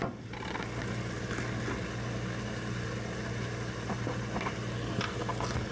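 Tomatoes simmering in a pan: a steady hum with a faint sizzle as their water cooks off. Scattered clicks and knocks come from the camera being handled and set down, the loudest about half a second in and near the end.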